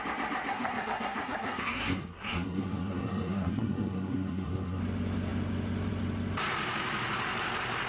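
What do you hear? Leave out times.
Ford 6.0 Powerstroke V8 turbodiesel cold-starting.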